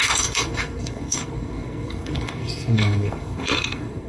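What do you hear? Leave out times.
Crunching bites into a porchetta sandwich with crisp pork crackling.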